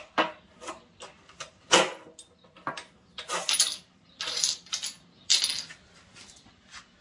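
Manual rail tile cutter and small cut pieces of ceramic tile: two sharp clacks, one at the start and one about one and a half seconds in, then several bright, ringing clinks as the tile pieces are set down on the concrete floor.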